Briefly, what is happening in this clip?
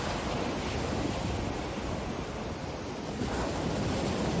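Ocean surf with wind: waves breaking and washing up a sandy beach as a steady rushing noise.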